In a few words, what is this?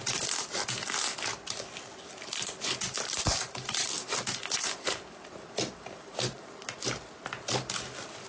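slime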